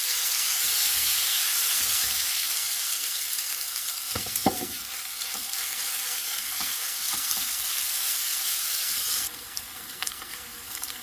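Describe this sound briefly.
Shredded-potato pancake sizzling in hot oil in a frying pan.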